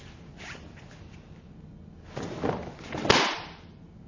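Cotton karate gi swishing with fast kata movements, building to a single sharp snap of the uniform a little past three seconds, the loudest sound here.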